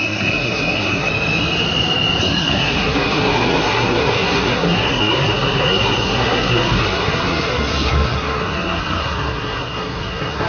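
Subway train pulling out of the station: its motor whine holds high tones that jump between two pitches, while lower tones glide steadily upward as it speeds up, over a continuous rumble of wheels on rail. Near the end a louder low rumble comes in.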